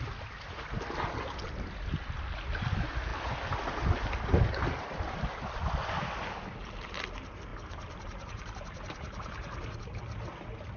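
Wind on the microphone and sea water washing among concrete tetrapods. From about six and a half seconds a small hole-fishing reel ticks rapidly and evenly for about four seconds as line pays out into the gap.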